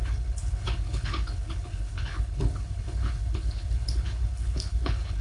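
Someone eating with their fingers: chewing, and fingers picking food off a plate, heard as an irregular scatter of small clicks and ticks. A faint steady hum runs underneath.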